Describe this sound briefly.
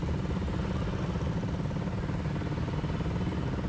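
Honda CBR motorcycle engine running at a steady, even pitch.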